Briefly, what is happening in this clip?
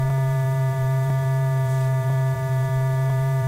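Low, steady electrical hum in the soundtrack.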